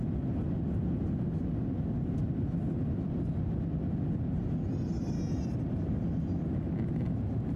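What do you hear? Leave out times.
Steady cabin noise inside an Airbus A350-900 airliner climbing after takeoff: an even, low rumble of engine and airflow noise at a constant level.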